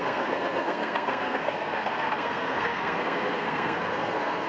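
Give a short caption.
Florida East Coast Railway intermodal freight cars loaded with truck trailers rolling past close by: a steady, loud noise of steel wheels on rail.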